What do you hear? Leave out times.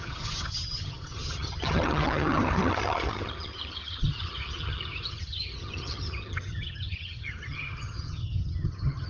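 Paddle strokes of a stand-up paddleboard swishing through river water, a few slow strokes with pauses between, while small birds chirp and tweet.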